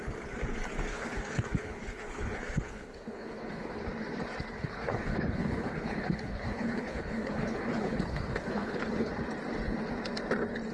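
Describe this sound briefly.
Electric mountain bike ridden over dirt and gravel, heard through wind rumbling on the action camera's microphone. There is tyre noise and many small clicks and rattles from the bike over bumps, and the level rises and falls as the riding varies.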